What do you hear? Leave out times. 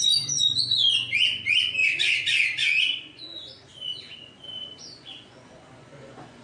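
Oriental magpie-robin of the black-breasted local kind (kacer dada hitam) singing.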